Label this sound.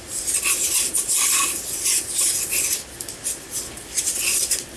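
popsicle stick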